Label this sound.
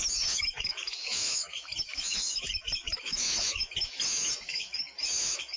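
barn owl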